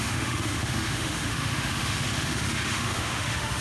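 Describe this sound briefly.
Steady low rumbling background noise, engine-like.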